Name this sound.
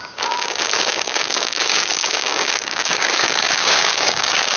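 plastic bag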